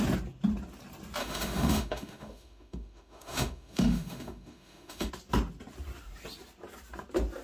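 Cardboard box being opened with scissors: the blades slitting the packing tape, and the cardboard flaps rustling and scraping as they are handled, with several sharp knocks, the loudest about three and a half seconds in.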